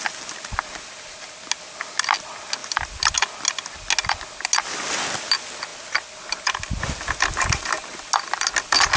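Irregular sharp clicks and light taps close to the microphone, with a few soft low thumps: small gear being handled.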